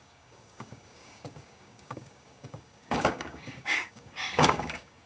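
A wooden door being shut: a few knocks and thuds about three to five seconds in, after a quiet stretch with faint small clicks.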